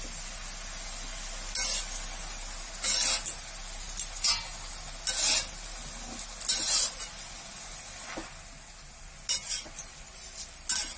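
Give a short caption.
Jute leaves frying in oil in a steel pan, sizzling while a spatula stirs and turns them.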